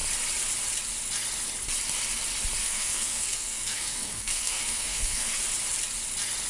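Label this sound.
oil sizzling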